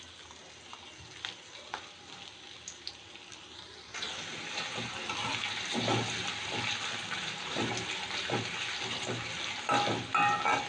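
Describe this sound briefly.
Sliced onions sizzling in hot oil in a coated wok, stirred with a metal spatula that scrapes and knocks against the pan. Before that there is only a faint hiss from the heating oil.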